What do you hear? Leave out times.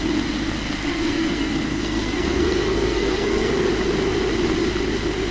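Steady hiss and low hum of an old film soundtrack, the background noise between narration lines, with no distinct events.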